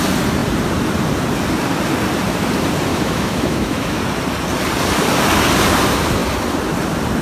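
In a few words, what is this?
surf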